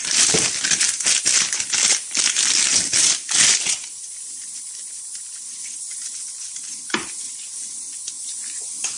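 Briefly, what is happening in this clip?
Hand work on a car's front suspension strut: scattered clicks, knocks and scraping as parts and tools are handled.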